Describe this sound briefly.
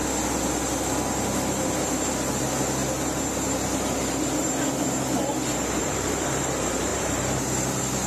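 Fishing boat's engine running steadily, a constant low drone with a thin high whine above it.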